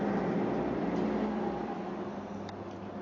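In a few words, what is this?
engine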